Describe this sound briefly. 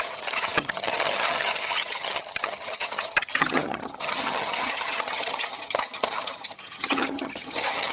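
Water sloshing in a stainless steel bowl as hands scrub a pile of freshwater snails with a scouring pad, the shells clicking and clinking against each other and the bowl.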